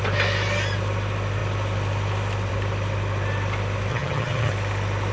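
JCB 3DX backhoe loader's diesel engine running with a steady low hum as the backhoe lifts a full bucket of soil and swings it up over a tipper truck.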